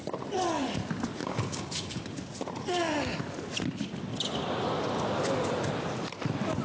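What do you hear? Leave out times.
A tennis rally on an indoor court: sharp racket-on-ball strikes, with shoe squeaks on the court surface between them.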